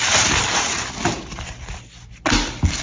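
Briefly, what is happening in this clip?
Thin plastic bread bag rustling as it is untied and opened and a khuboos flatbread is pulled out.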